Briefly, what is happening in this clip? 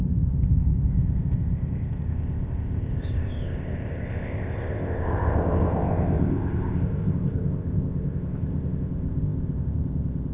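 A motor running steadily with a low rumble and a faint hum that shifts a little in pitch.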